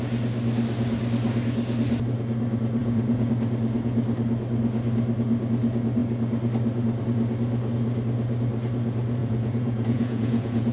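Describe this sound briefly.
Electric meat tenderizer running, its motor humming steadily while slices of pork are fed through its spiked rollers, with a few short clicks and rustles of handling.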